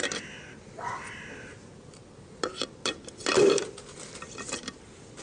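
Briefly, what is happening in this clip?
Metal clinks and clunks as 40mm airsoft grenade shells are handled and slid into the barrel of a Type 89 knee mortar replica.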